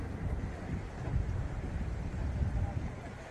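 Wind rumbling on the microphone over the wash of the sea against a rock breakwater: a steady low rumble without clear strokes.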